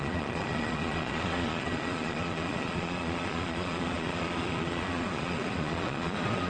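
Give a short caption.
Airbus A320-214 jet airliner landing on a wet runway.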